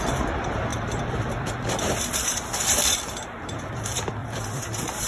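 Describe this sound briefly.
A wire cage trap being handled, scraping and rustling over pine boughs and snow, with a few sharp metallic rattles.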